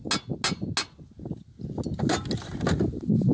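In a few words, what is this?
hammer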